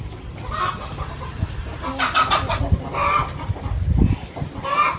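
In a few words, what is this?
chicken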